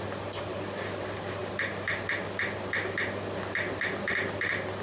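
Smartphone keyboard clicks as someone types with their thumbs: a run of short, light ticks, about three a second, starting a couple of seconds in, after a single sharper click. A steady low electrical hum runs underneath.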